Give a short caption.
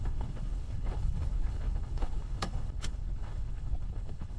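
Field recording of steady rain: a hiss of falling rain over a deep low rumble.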